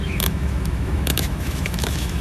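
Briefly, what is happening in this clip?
Scattered soft clicks and rustles of hands handling a bare-rooted peepal tree, its roots and the plastic ties binding cuttings to the trunk, over a steady low rumble.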